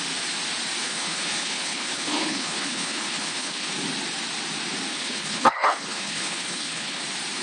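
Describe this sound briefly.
Steady hiss of heavy thunderstorm rain and gusting wind.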